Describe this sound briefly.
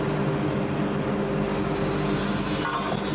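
A wood copy shaper machine, the Wellmax MXZ7202, running and milling wooden profiles: a steady machine hum and whir with the noise of cutting wood.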